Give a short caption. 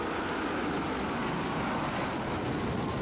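Airbus A330 twin-engine jetliner on final approach with its landing gear down, passing low overhead: a loud jet roar with a whining tone.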